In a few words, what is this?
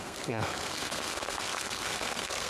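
rain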